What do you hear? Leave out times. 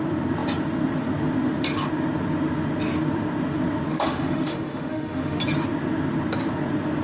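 Metal spatula scraping and clanking against a wok as rice vermicelli is stir-fried, in sharp irregular strikes over a steady low rumble.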